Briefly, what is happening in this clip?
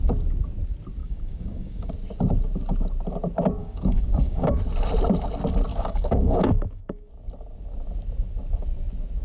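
Water sloshing and splashing against the hull of a moving fishing kayak over a low rumble.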